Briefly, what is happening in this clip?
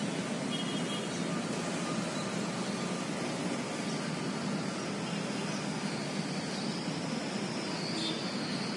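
Steady, even noise of road traffic.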